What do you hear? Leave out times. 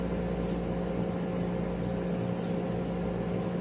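Steady low hum with a faint hiss, like a running machine.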